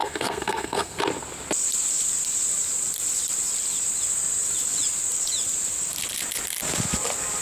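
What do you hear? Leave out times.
Crickets and other insects chirring in a steady high-pitched drone, with a knife chopping vegetables on a cutting board in runs of quick strokes.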